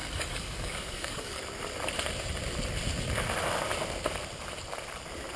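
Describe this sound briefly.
Bicycle riding over a rough, leaf-strewn dirt trail: a steady low rumble of tyres and wind noise on the microphone, with scattered clicks and rattles from the bike going over bumps.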